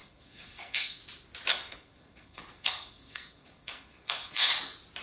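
A series of about ten light, sharp clicks and knocks at uneven intervals as a DeWalt DCG410 cordless angle grinder is handled, with one louder knock near the end.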